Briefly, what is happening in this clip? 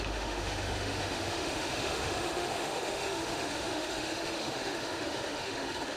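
Water spraying from a hose nozzle into a plastic pump box while a Seaflo 600-gallon-per-hour bilge pump runs continuously under it, a steady motor hum beneath the splashing as the pump sends the water out of its outlet.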